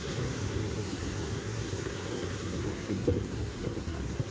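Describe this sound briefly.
Waterfall and its rocky stream: a steady, dense rush of falling and flowing water, heaviest in the low end.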